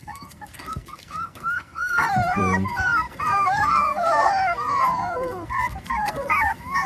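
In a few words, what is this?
puppy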